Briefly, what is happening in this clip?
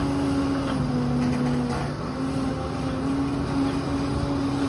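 Liebherr PR 746 crawler dozer's diesel engine running steadily.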